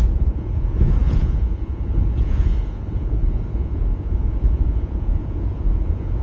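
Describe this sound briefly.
Car driving along a road, heard from inside the cabin: a steady low rumble of tyres and engine, with a few faint brief ticks or knocks along the way.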